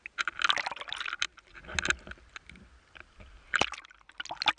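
Sea water splashing and lapping against a camera held at the waterline, in irregular sharp splashes. Near the end the camera goes under the surface.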